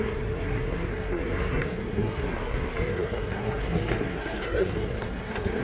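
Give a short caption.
Specialized Turbo Levo e-mountain bike riding a dirt forest trail: the mid-drive motor whines steadily, its pitch wavering, over tyre rumble and the rattle of the bike.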